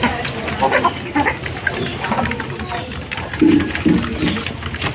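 Desi chickens and roosters pecking rice off a concrete floor, beaks tapping in many quick, irregular clicks, with a few short low clucks a little past the middle.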